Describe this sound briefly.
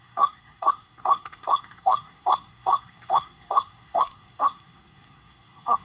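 White-breasted waterhen calling.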